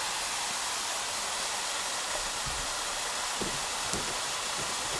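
Small forest waterfall pouring into a pool: a steady rush of falling water, with a few brief low bumps on the microphone in the second half.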